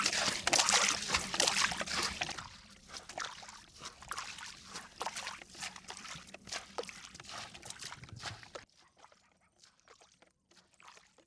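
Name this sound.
water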